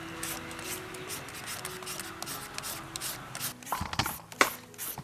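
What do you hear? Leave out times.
Hand peelers scraping the skin off green papaya and mango in quick repeated strokes.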